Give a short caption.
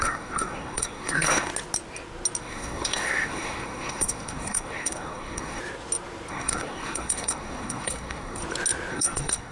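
Metal buckle of a leather belt clicking and jingling as the belt is dangled and batted about by a cat, in scattered light clicks, some in quick clusters.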